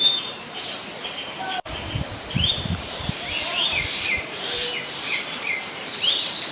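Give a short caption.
Many small birds chirping and twittering in short, high calls over a faint steady high hiss.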